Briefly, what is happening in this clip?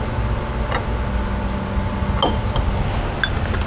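A few light clicks of small metal parts being handled.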